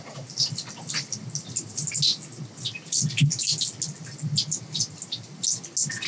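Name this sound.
water tap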